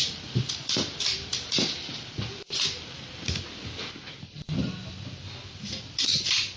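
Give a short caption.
Quick, irregular plastic clicks and snaps of a spring-powered Lego revolver being fired and its cylinder turning.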